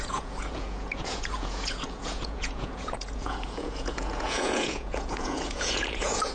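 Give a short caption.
A block of blue basil-seed ice bitten and chewed close to the microphone: scattered crisp cracks.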